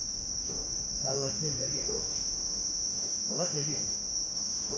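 A steady, unbroken high-pitched insect chorus drones throughout, with faint low voices murmuring a few times.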